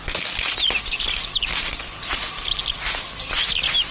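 Small birds chirping in short calls, with irregular knocks and scuffs on dry dirt ground.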